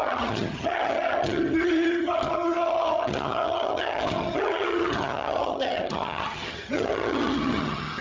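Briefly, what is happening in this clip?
A group of men performing a Māori haka.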